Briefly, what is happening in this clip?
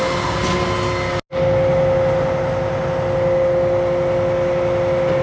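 Crane truck's engine running steadily while the boom and grapple saw are worked, with a steady high whine over a low rumble.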